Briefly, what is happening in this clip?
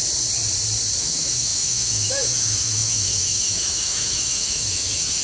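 Steady high-pitched drone of an insect chorus.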